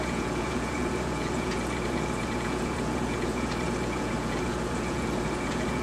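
Steady running water from the aquarium's filtration: a constant splashing hiss with faint scattered ticks and a thin, steady high whine.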